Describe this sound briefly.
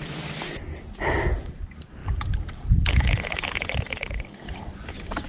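Bicycle rolling along a paved lane with steady tyre and wind noise.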